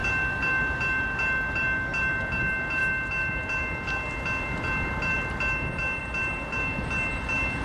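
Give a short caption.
Railroad grade-crossing warning bell ringing continuously with the gates down.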